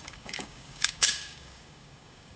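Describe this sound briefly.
Several sharp metallic clicks and clacks of a Smith & Wesson M&P 2.0 9mm pistol being handled and readied to fire.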